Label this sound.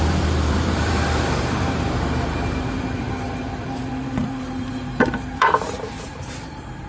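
vehicle, wooden leg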